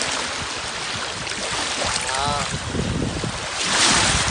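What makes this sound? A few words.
waterfowl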